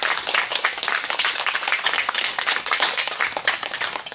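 Audience applauding, with dense hand clapping that dies away near the end.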